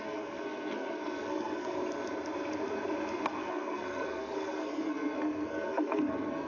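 Underwater water noise, a steady rush with several steady hum tones through it and a few sharp clicks, loudest click about three seconds in.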